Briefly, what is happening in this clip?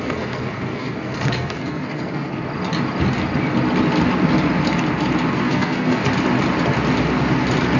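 HO-scale narrow-gauge model train (BEMO Rhaetian Railway models) running along the track.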